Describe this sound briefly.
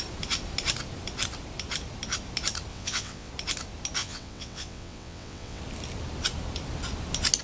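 A metal striker scraped again and again down a fire-starter rod to throw sparks onto a tinder bundle.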